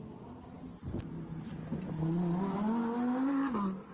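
A car engine accelerating hard, its pitch rising steadily for about a second and a half and then dropping, cut off abruptly near the end. A single thump about a second in.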